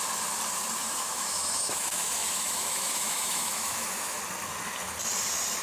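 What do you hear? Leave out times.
Jalebi frying in hot ghee in a steel pan: a steady sizzle, with a few sharp clicks and brief scrapes as a metal utensil turns the coils against the pan.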